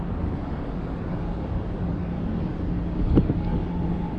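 Steady low rumble of passing vehicles in a city street, with a sharp knock about three seconds in.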